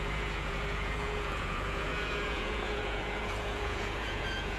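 Diesel engine running steadily at idle: a continuous low rumble with a faint steady hum.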